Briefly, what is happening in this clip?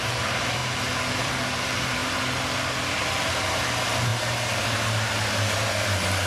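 Oliver 77 tractor engine running at a steady idle.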